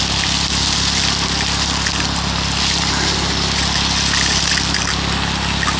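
Steady hiss of water spraying from an irrigation hose outlet onto vegetable beds, with a few faint ticks.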